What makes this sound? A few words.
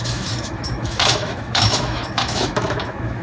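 plastic bottle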